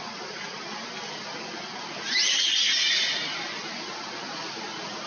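A macaque gives a single shrill, wavering squeal lasting about a second, a little before the middle, over a steady background hiss.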